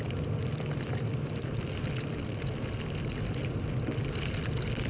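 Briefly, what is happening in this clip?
Steady low rumble under an even hiss, with scattered faint ticks: outdoor background noise in a snowstorm.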